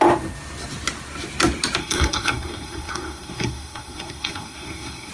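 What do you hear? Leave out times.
Irregular metal clicks and knocks of a blind bearing puller and slide hammer being worked on a stuck water pump bearing.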